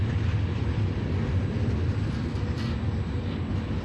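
Trenitalia Frecciabianca passenger train rolling past along the platform: a steady low running noise of the coaches on the rails.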